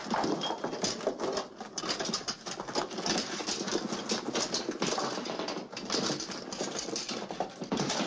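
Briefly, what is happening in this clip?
Automatic gunfire.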